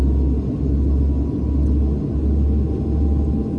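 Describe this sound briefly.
Cabin noise of a turboprop airliner on approach with its landing gear down: a loud, steady engine and propeller drone.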